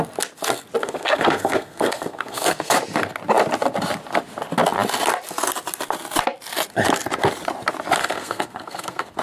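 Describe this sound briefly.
A toy blister pack being torn open by hand: the cardboard backing card rips and peels away from the clear PET plastic blister, with irregular crinkling, crackling and tearing throughout.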